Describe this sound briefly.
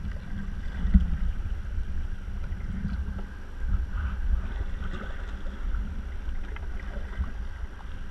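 Water lapping against the hull of an Old Town Ambush kayak as it sits on calm sea, with an uneven low rumble of wind on the microphone.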